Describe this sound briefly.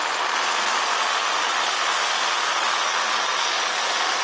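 Gear-driven automatic wall plastering machine running as it climbs its mast, its motor drive and trowel plate pressing cement mortar onto the wall: a steady, even mechanical noise.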